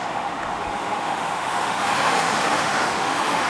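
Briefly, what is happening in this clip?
Bicycle tyres hissing on wet asphalt as road cyclists ride past one after another.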